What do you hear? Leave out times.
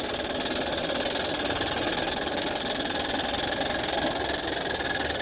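Single-cylinder engine of a live-steam model Case traction engine running fast with rapid exhaust beats.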